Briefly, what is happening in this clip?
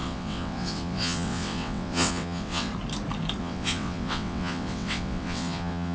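Shells of boiled crayfish cracking and crackling as they are peeled by hand, mixed with chewing; irregular sharp cracks throughout.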